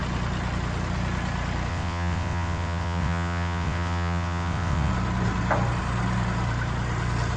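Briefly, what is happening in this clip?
Kubota compact tractor's diesel engine running steadily at low revs while the tractor manoeuvres.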